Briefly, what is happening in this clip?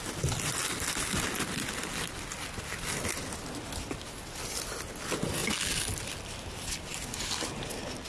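Irregular rustling and crinkling from gloved hands picking chanterelles and brushing them clean among dry moss, twigs and grass, coming in uneven bursts with louder stretches now and then.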